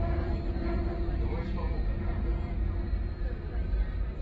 Hongkou District, Shanghai - Line 10 (Shanghai Metro)
from Siping Road Station to Tiantong Road Station, Binaural recording, Zoom H6+ Soundman OKM II
Hongkou, Shanghai, China